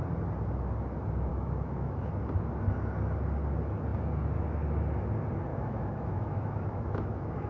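Steady low rumble of room noise under soft handling sounds as gauze is folded by hand on a wooden counter, with one brief knock about two and a half seconds in.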